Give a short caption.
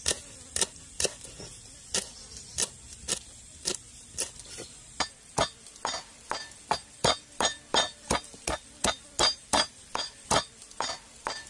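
Wooden pestle pounding garlic and sliced herbs in a wooden mortar.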